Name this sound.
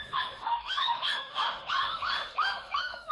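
dog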